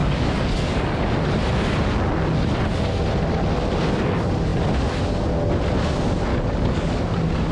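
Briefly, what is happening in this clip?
Suzuki DF100 four-stroke outboard running under way at speed, a steady low engine hum over rushing water and spray along a fibreglass hull, with wind buffeting the microphone.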